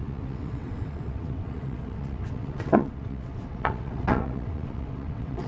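Three short knocks or clatters, about half a second to a second apart, over a steady low background noise.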